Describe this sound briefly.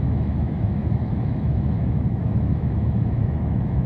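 Tohoku Shinkansen bullet train running at speed, heard from inside the passenger cabin as a steady, even low rumble that does not change.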